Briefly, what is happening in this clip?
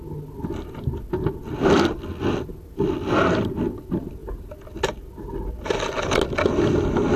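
Chimney inspection camera scraping and rubbing against the inside of the flue as it is pushed up, in irregular bursts of scraping and knocking.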